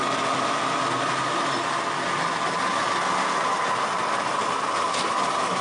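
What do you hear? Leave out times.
Tri-ang model train running past on the layout track: a steady electric-motor whine with wheel rumble and rattle.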